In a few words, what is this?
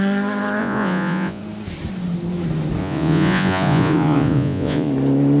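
rally car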